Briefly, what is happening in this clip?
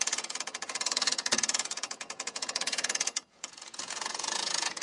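Portable bandsaw mill's powered log-handling gear running in stop-start bursts, a fast mechanical rattle, as a large log is loaded and turned on the mill bed.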